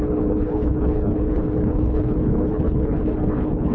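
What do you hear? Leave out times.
Aprilia RSV4 RF's V4 engine through a de-catted SC Project CRT exhaust, cruising at a steady highway pace.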